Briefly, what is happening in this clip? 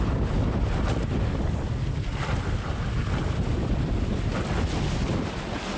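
Rushing, splashing water and heavy wind buffeting on the microphone of a camera riding head-first down a mat racer water slide on a foam mat.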